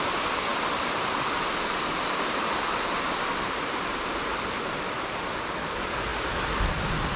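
Steady rushing of river water. A low rumble comes in about six seconds in, with a single thump shortly after.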